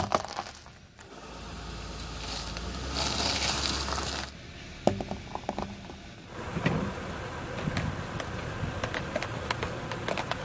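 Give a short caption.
A car tyre rolling slowly over objects and crushing them.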